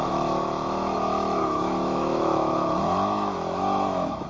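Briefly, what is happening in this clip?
Yamaha WR250F four-stroke single-cylinder dirt bike engine running under load, its revs rising and falling over and over as the throttle is worked over rough, rocky ground.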